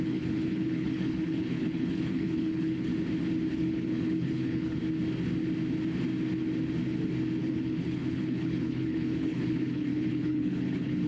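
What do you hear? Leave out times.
Cabin noise of a Boeing 787-8 taxiing: the jet engines running at low taxi power with a steady hum.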